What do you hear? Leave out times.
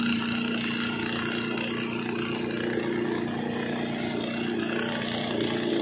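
Small petrol engine of a portable track-machine power pack running steadily at constant speed, powering a rail tool clamped on the rail.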